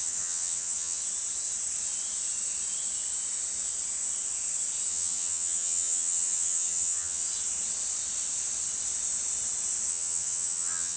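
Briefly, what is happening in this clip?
Steady, high-pitched chorus of insects droning without a break, with faint short chirps now and then.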